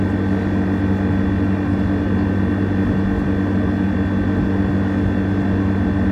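Steady machine hum with a light hiss, holding several fixed tones that do not change.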